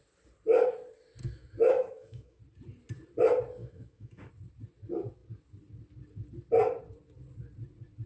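A dog barking in short single barks, about six of them spaced irregularly a second or more apart.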